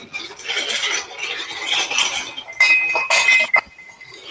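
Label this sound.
stirred ice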